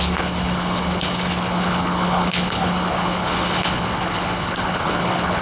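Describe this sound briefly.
Dry kindling twigs snapping and crackling as they are laid onto a small, newly caught wood fire: a handful of sharp, separate cracks.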